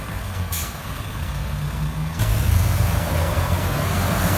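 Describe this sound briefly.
Heavy diesel trucks passing close by on wet road.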